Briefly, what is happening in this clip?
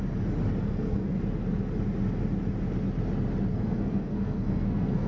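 Steady cabin noise of a Boeing 787-9 in cruise: a constant low rush that holds the same level throughout.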